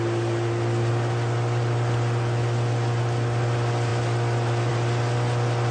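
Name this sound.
motorboat engine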